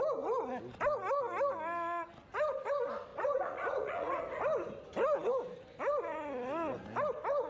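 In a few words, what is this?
dog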